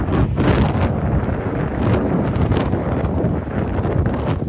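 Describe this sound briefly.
Strong sea wind buffeting the microphone in gusts, over the wash of surf breaking on the beach.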